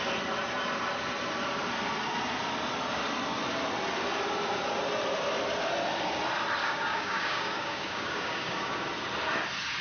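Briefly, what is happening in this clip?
Hypertherm Powermax 30 XP plasma cutter on a CNC plasma table cutting sheet steel.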